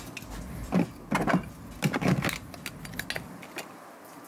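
Metal hand tools (spanners and pliers) clinking and jangling as they are handled, a scattering of sharp clinks over a few seconds.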